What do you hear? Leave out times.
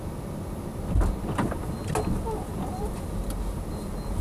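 Clicks and knocks of a car door being worked.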